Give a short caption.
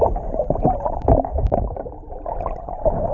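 Muffled underwater water noise through an action camera's waterproof housing.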